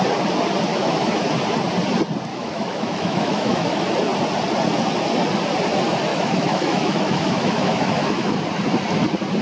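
Steady rush of river water spilling over a weir and running among rocks. About two seconds in, the rush drops slightly and turns a little duller.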